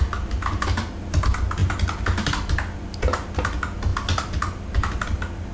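Typing on a computer keyboard: a run of quick, irregularly spaced key clicks as a file name is typed.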